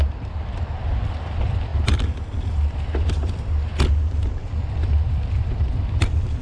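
Mountain bike rolling along a dirt singletrack, heard as a steady low rumble of tyres and trail vibration on the camera. About three sharp clicks or rattles from the bike sound over a rough patch.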